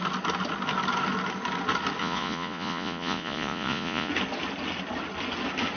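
Model trains running on the layout's track: a steady electric motor whir with rapid, irregular clicking of wheels over the rail joints.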